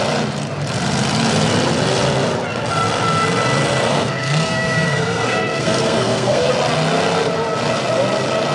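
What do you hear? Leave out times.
Demolition derby pickup trucks' engines revving up and down unevenly over a loud arena din.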